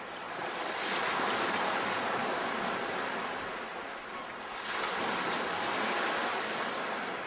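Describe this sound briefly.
Ocean waves breaking.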